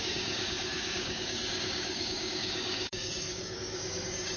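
Electric angle grinder with a cut-off disc cutting into the steel shell of a TVS Apache RR 310 motorcycle muffler: a steady high whine over harsh grinding noise. It breaks off for an instant about three seconds in, then the whine climbs again as the disc spins back up.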